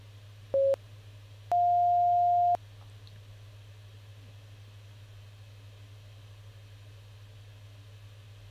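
Interval timer countdown beeps: two short beeps about a second apart, then a longer, higher beep marking the start of the work interval. After it only a steady low hum remains.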